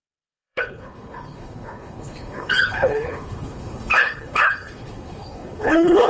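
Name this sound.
dog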